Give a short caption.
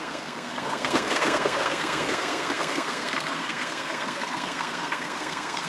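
River water running steadily.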